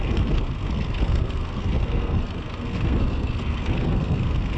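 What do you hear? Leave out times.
Wind buffeting the action camera's microphone during a bicycle descent, with steady rumble from tyres on the asphalt.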